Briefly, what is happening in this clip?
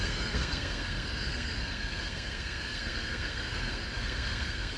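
Loaded ballast hopper cars rolling steadily past at close range, their steel wheels rumbling and clacking on the rails. The level swells and eases slowly as the cars go by.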